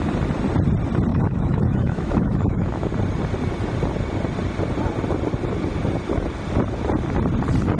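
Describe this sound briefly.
Motorbike engine running and wind rushing over the microphone while riding.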